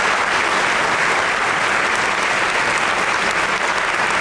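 Audience applauding, a steady, even clapping from many hands.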